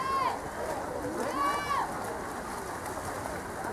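Two drawn-out shouted calls across the pool in the first two seconds, over a steady hiss of water being splashed by swimming players.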